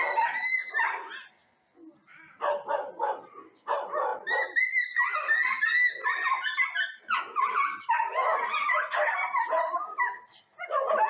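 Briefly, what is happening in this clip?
Male dogs fighting over a female, a near-continuous tangle of yelps, howls and barks from several dogs at once.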